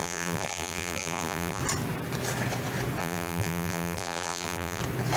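Scissors snipping corn husk a few times, then a husk being torn into strips with a short rasp about four seconds in.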